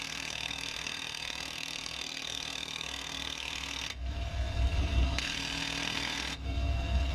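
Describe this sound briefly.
Helicopter door guns firing over steady rotor and cabin noise.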